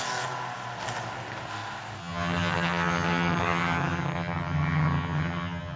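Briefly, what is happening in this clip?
Porsche 993 Carrera RS's air-cooled 3.8-litre flat-six, loud, revving and accelerating hard, its exhaust note climbing in pitch with each pull.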